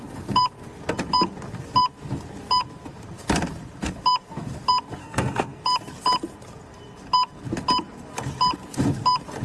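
Supermarket checkout barcode scanner beeping over and over, about fifteen short beeps at one pitch, as items are swiped across it in quick succession, with knocks and rustles from the items being handled.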